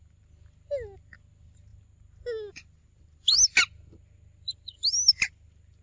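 Young macaques calling: two short, falling coo-like calls, then louder high-pitched squeals with a rising-and-falling pitch, one past the halfway point and another near the end.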